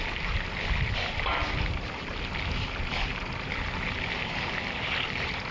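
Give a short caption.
Paintbrush loaded with oil paint scrubbing back and forth over rough concrete, a scratchy swishing of bristles.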